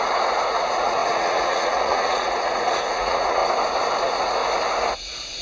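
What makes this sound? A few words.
camp stove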